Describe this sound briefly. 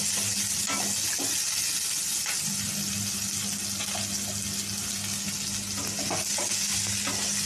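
Chopped onions and green chillies sizzling in hot oil in a non-stick frying pan, stirred with a wooden spatula that clicks and scrapes against the pan now and then.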